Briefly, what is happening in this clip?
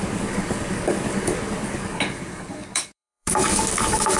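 Cashew nuts frying in a little ghee in a pan and stirred with a wooden spatula: a faint sizzle with light ticks and scrapes.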